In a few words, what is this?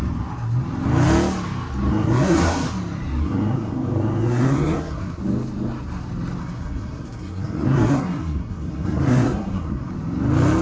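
car engine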